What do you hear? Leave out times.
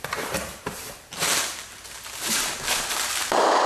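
Plastic air-cushion packing pillows being squeezed until they burst: crinkling plastic.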